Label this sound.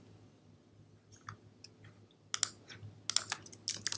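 computer keyboard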